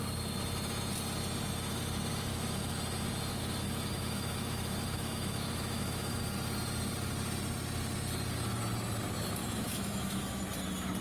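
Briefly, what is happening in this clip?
Bendix BIW 103W front-loading washing machine on its spin cycle: a steady, loud drone of the motor and spinning drum. The owner says the machine has bad drum bearings.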